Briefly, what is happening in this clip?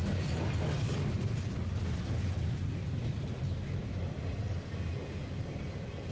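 Double-stack intermodal well cars rolling past on the main line. The wheels on the rail make a steady heavy rumble, with faint clicking as they pass over rail joints.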